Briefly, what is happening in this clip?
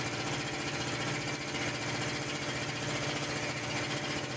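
A machine running steadily, a constant mechanical drone with a regular low pulse.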